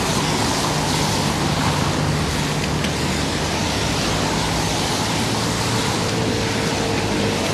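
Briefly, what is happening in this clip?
Steady rushing noise of rain and city street traffic.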